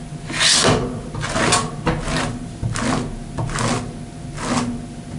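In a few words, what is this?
spatula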